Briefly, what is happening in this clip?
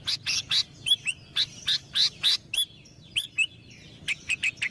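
Sooty-headed bulbul (kutilang) calling: many short, sharp chirps in quick runs and clusters, some of them very loud.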